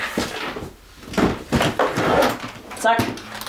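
Metal latches and aluminium frame of a make-up artist's trolley case clicking and clacking as the top section is unlatched and lifted off, a series of sharp knocks with a short lull in the middle.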